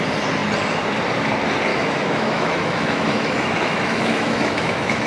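Steady city street ambience of traffic passing below, an even wash of noise with no single event standing out.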